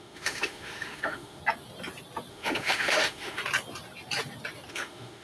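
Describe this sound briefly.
Irregular clicks, knocks and light clatter of small hard objects being handled on a table.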